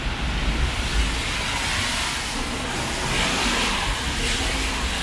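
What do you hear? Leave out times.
Traffic on a rain-wet road.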